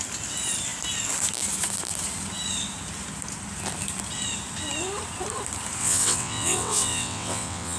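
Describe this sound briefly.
Chickens calling softly.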